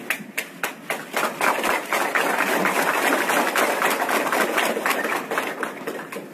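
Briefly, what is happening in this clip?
Audience applauding.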